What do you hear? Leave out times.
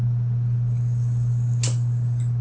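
A plastic hair clip being handled close to the microphone: a soft rustle.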